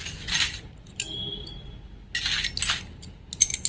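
Glass bangles clinking against each other as they are handled, with a short ringing clink about a second in. Bubble wrap rustles in between.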